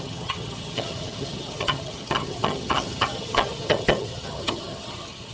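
Food frying on a hot griddle: a steady sizzle, with about a dozen sharp clacks scattered through it, most of them between one and a half and four and a half seconds in.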